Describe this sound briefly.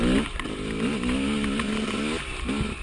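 Enduro dirt bike engine heard close up from the bike as it is ridden, the revs rising and falling again and again with the throttle.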